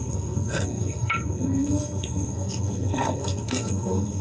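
Wooden rolling pin rolling out dough on a steel plate, with a few separate sharp clicks and knocks against the metal, the loudest about a second in. A steady hum and a thin high tone run underneath.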